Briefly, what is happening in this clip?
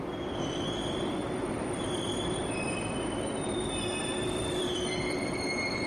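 A JR 115-series electric multiple unit pulls into the platform and brakes to a stop.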